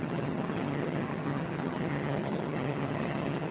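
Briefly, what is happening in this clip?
New York City Subway 6 train approaching through the station, a steady rumble of wheels on rail and running gear.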